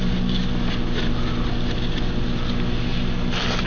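A steady low hum, with a few faint soft scrapes and ticks of fingers packing damp substrate around plant roots.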